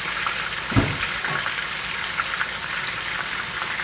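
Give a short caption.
Chicken thighs frying skin side down in hot oil in an electric skillet.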